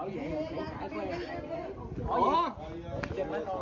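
People talking and chattering with overlapping voices, one voice rising loudly for a moment a little past the middle.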